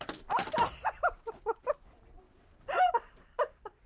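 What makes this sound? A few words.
paintball gun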